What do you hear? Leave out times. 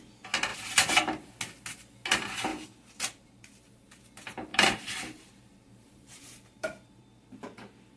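A spatula scraping and tapping on a flat steel comal as a flour tortilla is turned, pressed and lifted off: an irregular string of short clatters and scrapes.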